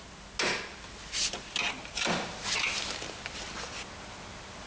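Plastic clips of a 1985 VW Passat's radiator grille being prised out with a screwdriver: a handful of sharp clicks and snaps over the first three seconds, the loudest a little after two seconds in.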